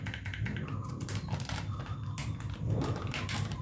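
Plastic flour packet crinkling and rustling as flour is shaken out of it into a bowl: a faint, irregular run of small ticks and rustles.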